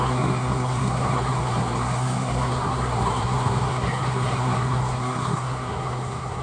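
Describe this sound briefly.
Diesel engines of a Mahindra Arjun Novo 605 tractor and a JCB backhoe loader running steadily under load as the loader pushes the heavily loaded sugarcane trolley from behind.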